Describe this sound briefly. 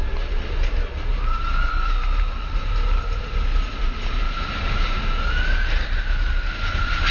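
Expedition Everest roller coaster train running on its steel track through a tunnel: a heavy low rumble.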